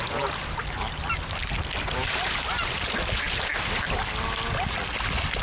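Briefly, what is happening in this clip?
Mallard ducks quacking repeatedly on a pond, in many short calls.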